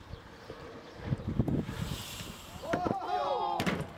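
Several people shouting in alarm as a BMX rider crashes and the bike flies loose, with a sharp impact just before the end. Wind and tyre noise on concrete beneath.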